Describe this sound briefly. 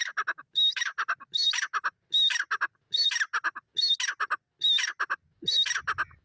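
Grey francolin (teetar) calling.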